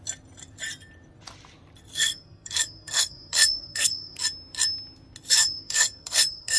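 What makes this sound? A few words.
steel ax head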